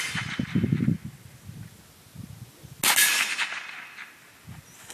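Semi-automatic rifle firing two shots, one right at the start and another about three seconds in, each sharp crack trailing off in a short echo.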